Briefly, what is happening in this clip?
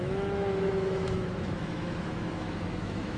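Many snowmobile engines running together as a column of sleds passes.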